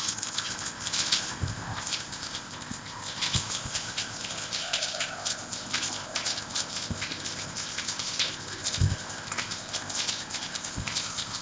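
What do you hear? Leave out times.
Wet snowfall pattering and dripping: many small irregular drop ticks over a steady hiss, with a few soft low thumps.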